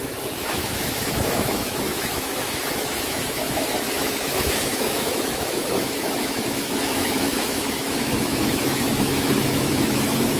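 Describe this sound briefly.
Self-serve car wash high-pressure wand spraying water onto a car: a steady hiss of spray, with a steady low hum underneath.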